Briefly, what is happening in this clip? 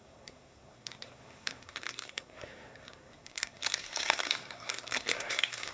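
Cellophane wrap crinkling as a plastic-wrapped strip of diamond painting drill bags is handled.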